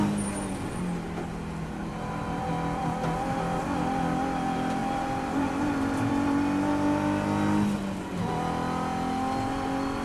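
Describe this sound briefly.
Nissan 350Z race car's V6 engine heard from inside the cabin, rising in pitch as it pulls through the gears. The note drops sharply several times at gear changes or lifts for corners.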